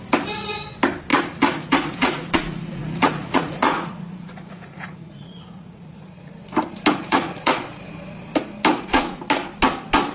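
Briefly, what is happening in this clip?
Hammer driving nails into plywood panels, in three runs of sharp blows with a pause in between.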